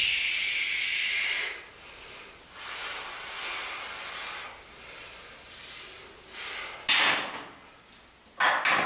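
Hissing breaths of a man straining to balance on a stability ball while lifting small weight plates: a strong breath at the start and a fainter one a few seconds later. Then a sharp knock about six and a half seconds in and two lighter knocks near the end.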